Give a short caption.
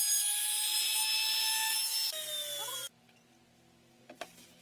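Handheld trim router running at full speed as it cuts a wooden ring, a high whine whose pitch dips and recovers with the load.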